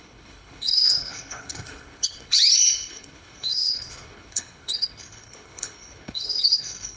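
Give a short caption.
Domestic canaries calling and chirping.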